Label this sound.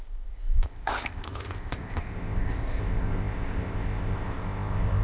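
sandpaper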